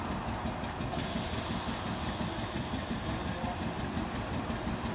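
A train standing at a platform with its engine idling, a steady low rumble. A faint high hiss comes in about a second in, and there is a brief high-pitched chirp near the end.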